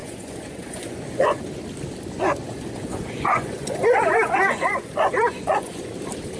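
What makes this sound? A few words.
dog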